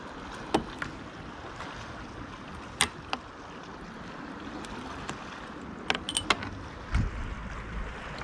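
Water lapping and washing against a kayak hull, with scattered sharp clicks and knocks from gear being handled, and two low thumps near the end.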